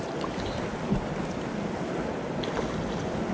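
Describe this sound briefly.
Steady rush of river current.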